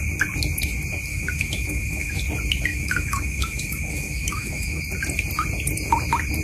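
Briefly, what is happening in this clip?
Water dripping and trickling from a tap into a plastic basin full of water, with irregular small plinks and splashes. A steady high tone and a low hum run underneath.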